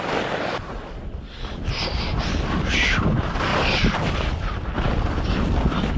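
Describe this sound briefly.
Wind buffeting the camera microphone with a low rumble as a skier descends, mixed with skis hissing and scraping over chopped-up snow. The rush grows steadily louder as speed builds.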